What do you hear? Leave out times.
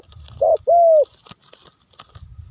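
Dove cooing.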